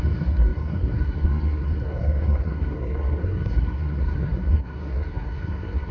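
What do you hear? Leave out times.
Cabin noise of a Boeing 737 taxiing: its jet engines running at idle, a steady whine over a low rumble.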